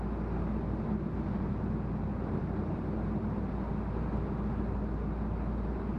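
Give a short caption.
Steady machinery drone with a constant low hum, unchanging in pitch and level throughout.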